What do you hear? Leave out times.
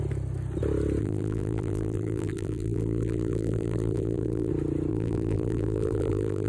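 Honda TRX250EX quad's single-cylinder four-stroke engine running at a steady cruise.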